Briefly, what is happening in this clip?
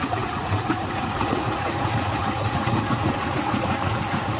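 Electric squid-spinning machine starting up.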